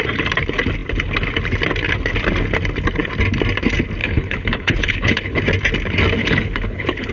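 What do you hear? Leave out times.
A boat engine idling under a steady clatter of crab shells and claws knocking and scraping against the wire of a crab pot as the crabs are pulled out by hand.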